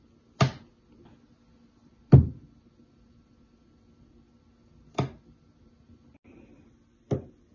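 Four sharp knocks on a hard countertop, about two seconds apart, the second one the loudest.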